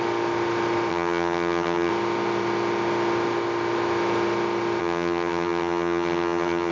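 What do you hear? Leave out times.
Old Frick sawmill running free between cuts: the large circular blade spinning and its belt drive and power unit running steadily.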